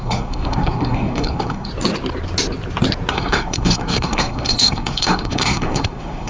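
Irregular small metallic clicks and clatters of a Toyota 4A-GE throttle body being handled and turned over during reassembly. They grow busier after about three seconds, with a single sharp click about six seconds in.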